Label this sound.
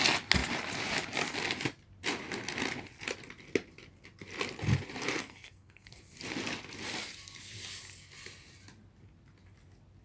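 packing paper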